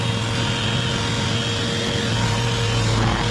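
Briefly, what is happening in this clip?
Electric floor sander running steadily on parquet, a constant motor hum under a rough sanding noise.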